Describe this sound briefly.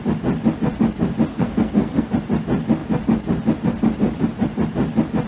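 Steam locomotive running at speed, a quick, even beat of exhaust chuffs.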